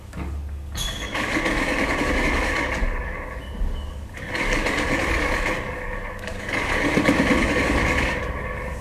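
Singer sewing machine stitching in three runs with short pauses, played as a live instrument.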